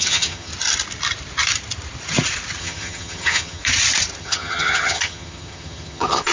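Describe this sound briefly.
Hand work on a stick broom head: scattered metallic clinks and taps from a tin strip being shaped and fitted around a bundle of stiff sticks, with rustling of the sticks and two sharper clicks.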